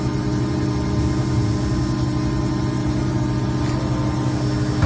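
Steady hum of running factory machinery, with several steady low tones held throughout. A short click sounds near the end.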